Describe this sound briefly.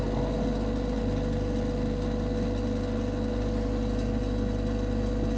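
Vacuum casting machine running during automatic mixing of resin under vacuum: a steady mechanical hum with one constant mid-pitched tone.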